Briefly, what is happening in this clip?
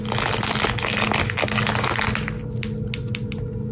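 Clear plastic zip-lock bag crinkling and rustling in the hands as it is opened.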